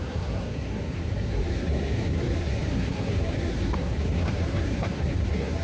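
Steady rush of flowing river water and a distant waterfall, mixed with wind rumbling on the microphone.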